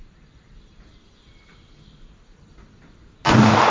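A single .380 ACP pistol shot from a Ruger LCP with a 2.75-inch barrel, fired about three and a half seconds in after a quiet lead-up; the sharp report rings out and fades over about a second.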